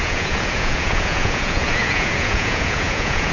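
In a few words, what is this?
woodpecker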